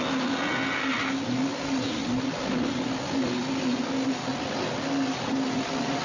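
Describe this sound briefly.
Hard wooden knocks, about a dozen, as solid-wood door panels and rails are fitted and tapped together, over a steady hum.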